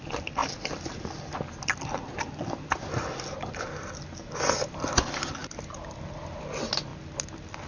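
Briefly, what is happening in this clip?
Close-miked eating: chewing with many crisp, crunchy bites as a person eats pickled radish cubes, pizza and spicy sauced boneless chicken.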